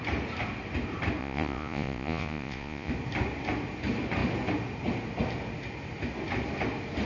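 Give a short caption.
Tokyu 5050 series 4000-subseries electric train passing at low speed, its wheels clacking over rail joints, with a steady high tone underneath.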